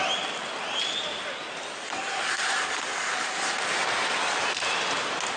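Ice hockey arena crowd noise during play, with a few sharp clacks from play on the ice. The loudest clack comes about one and a half seconds in and two more come near the end.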